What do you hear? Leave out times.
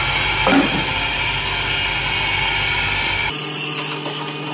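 Small metal lathe running with a steady motor hum.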